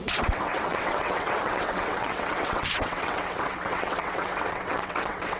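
Audience applauding, starting just under half a second in and continuing steadily.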